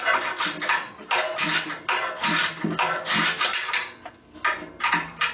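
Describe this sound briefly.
12 mm ratcheting wrench clicking in quick runs as it loosens a nut on the catalytic converter's exhaust flange.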